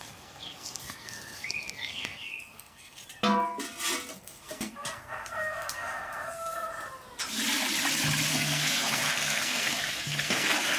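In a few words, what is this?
pouring water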